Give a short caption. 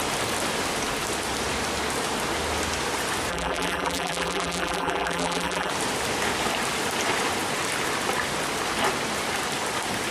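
Steady rain falling on a wet road and standing water.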